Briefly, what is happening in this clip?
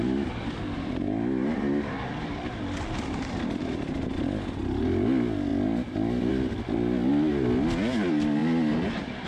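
Off-road racing motorcycle engine heard from the rider's helmet, run hard through woods trail, its revs rising and falling over and over as the throttle is worked, with a few short knocks.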